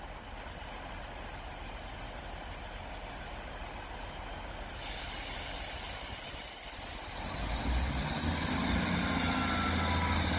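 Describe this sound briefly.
Diesel multiple unit's engines running with a loud, low, steady hum as the train comes into and along the platform.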